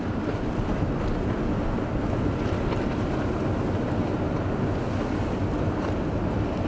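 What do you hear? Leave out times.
Low, steady drone of a ship's engine under the rush of water, with wind buffeting the microphone.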